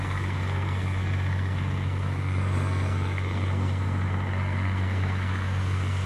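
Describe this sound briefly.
A fishing boat's inboard engine droning steadily as it motors past, over the wash of waves on a rocky shore.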